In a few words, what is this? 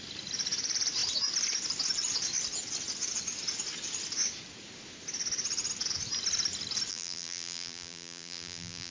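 wildlife chirping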